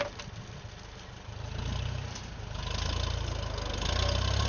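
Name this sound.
tractor engine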